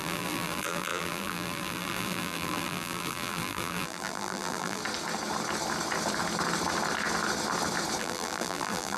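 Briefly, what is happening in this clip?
Water at a rolling boil in a stainless steel pot, bubbling steadily, while pasta is stirred in it with a wooden spoon.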